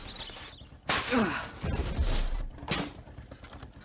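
Luggage trunks flung out of a car and landing on the ground in a run of heavy crashes, thuds and clatter, with a low rumble about two seconds in.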